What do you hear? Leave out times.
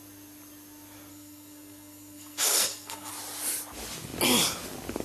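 A steady low hum.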